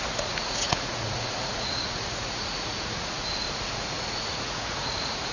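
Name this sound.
insect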